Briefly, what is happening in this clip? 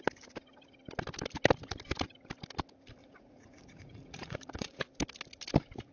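Scattered clicks, taps and short rustling bursts from small parts being handled and fitted on a wooden board: a plastic gear motor, a metal sliding bolt and a plastic glue bottle.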